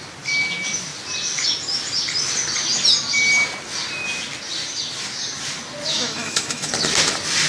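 Domestic pigeons' wings flapping, a quick run of sharp claps about six and a half seconds in, over small birds chirping and whistling in the background.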